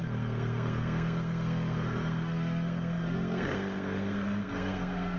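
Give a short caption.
Dirt bike engine running under way, its pitch repeatedly rising and falling as the throttle is opened and closed.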